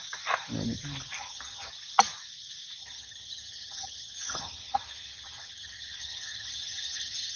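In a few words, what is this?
insects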